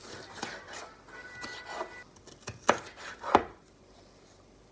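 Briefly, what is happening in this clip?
Kitchen knife cutting a bell pepper on a cutting board.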